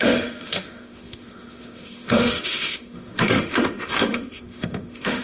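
Flathead screwdriver scraping and prying at a plastic grille retaining tab, pressing it down to release the old grille. Several short scrapes and clicks of metal on plastic, spaced unevenly.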